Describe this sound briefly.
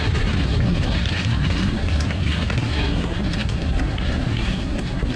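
Strong, cold wind buffeting the microphone: a continuous low, fluttering rumble under a hiss, with scattered crackling ticks.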